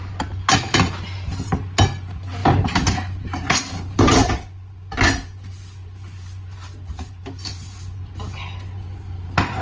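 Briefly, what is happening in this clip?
Kitchen utensils and dishes clinking and knocking on a countertop.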